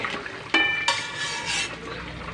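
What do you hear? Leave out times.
Long metal spoon stirring and scraping a watery vegetable curry in a metal kadai.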